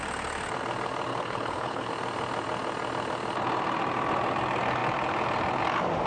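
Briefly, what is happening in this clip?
A Dodge Ram's 12-valve Cummins 5.9-litre inline-six turbodiesel starting up and running steadily at idle. It is the engine's first start after the injector lines were bled following an engine overhaul, and it runs well.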